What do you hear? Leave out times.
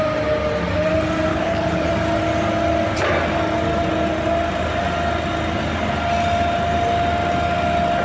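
Hyster S50FT propane forklift running.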